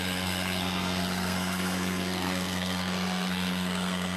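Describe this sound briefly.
Diesel tractor engines running steadily under load in a tractor tug-of-war pull, a loud, even drone.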